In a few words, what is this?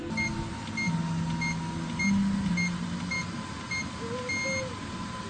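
treadmill motor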